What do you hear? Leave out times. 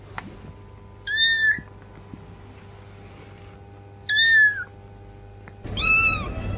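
Young kittens meowing: short, high-pitched mews.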